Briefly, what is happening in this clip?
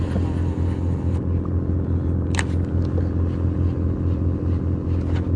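A steady low motor hum that does not change, with a couple of brief sharp clicks from fishing tackle being handled.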